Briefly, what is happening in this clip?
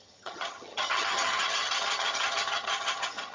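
Iron plates on a loaded 315 lb barbell rattling and clinking against the bar and each other as the lifter moves under it in a squat rack.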